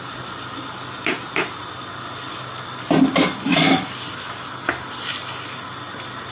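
Wooden spoon stirring a pot of chicken, tomato and bulgur pilaf, knocking against the stainless steel pot: two sharp taps about a second in, a quick run of heavier knocks around the middle, and one last tap a second later, over a faint steady hum.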